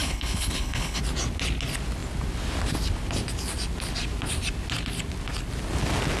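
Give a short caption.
Chalk writing on a blackboard: a quick run of sharp taps and short scratching strokes as an equation is written.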